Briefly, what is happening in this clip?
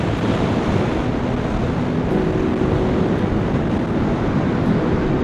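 Ocean surf washing onto a rocky shore: a steady, unbroken rushing noise.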